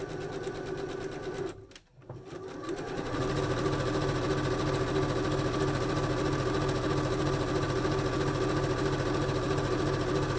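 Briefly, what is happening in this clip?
Janome electric sewing machine top-stitching a folded fabric edge. A few light handling clicks come first.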